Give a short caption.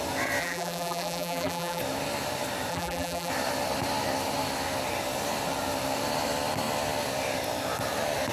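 A basketball bouncing on an outdoor hard court: single sharp bounces at uneven intervals, around twenty in all, over a steady background hum.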